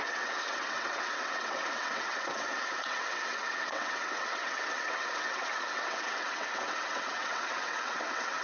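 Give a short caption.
Soy-sauce braising liquid bubbling and sizzling steadily around baby potatoes in a pan as the sauce reduces.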